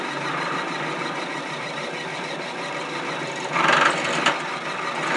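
Bench drill press running steadily, its small bit boring into a wooden disc about three and a half seconds in and again near the end.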